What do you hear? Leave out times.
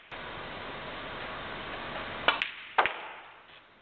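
Snooker balls clicking sharply as cue and balls strike.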